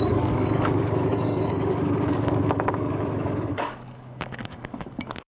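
Motor scooter engine running, then dropping to a quieter steady idle about three and a half seconds in, with a few light clicks; the sound cuts off suddenly.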